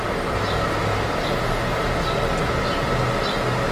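Steady low background hum with a faint high steady tone and a few faint light ticks.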